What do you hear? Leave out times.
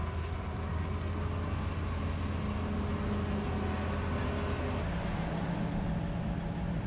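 Heavy farm machinery engines running steadily, in several clips joined by abrupt cuts.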